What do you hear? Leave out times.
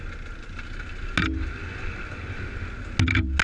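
Enduro dirt bike engine running steadily along a singletrack trail.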